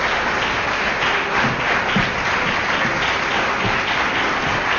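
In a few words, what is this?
audience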